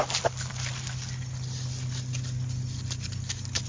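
Scattered small scratching and clicking sounds of hands digging in loose dirt and dry leaf litter, with a sharp knock near the end from the phone camera being handled, all over a low steady hum.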